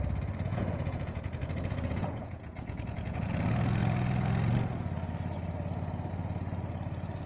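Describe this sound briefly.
Small single-cylinder engine of a ride-on lawn mower running steadily as it drives across the plot.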